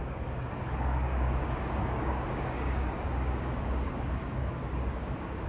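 Steady low rumble and hiss of a railway station's background noise, growing a little louder about half a second in.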